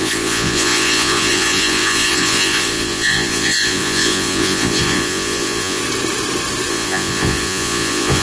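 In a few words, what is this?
frying food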